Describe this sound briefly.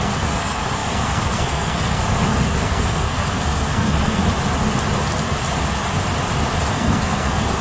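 Steady rain during a thunderstorm, under a low rumble of thunder that swells and fades, picked up by a camera microphone.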